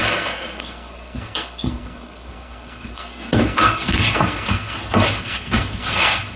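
Pine 2x4 boards being handled and set down on a plywood workbench: scraping and light knocks, with a sharper wooden knock about three and a half seconds in and another about five seconds in.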